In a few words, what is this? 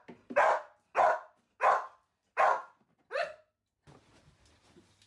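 dog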